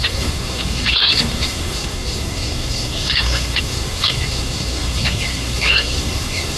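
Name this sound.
bird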